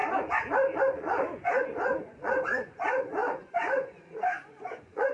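A dog barking rapidly and steadily, about three short barks a second.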